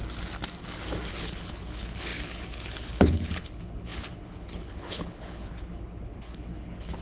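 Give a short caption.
Cardboard microphone box and plastic packaging being handled and opened: rustling and crinkling of card and wrap, with three sharp knocks.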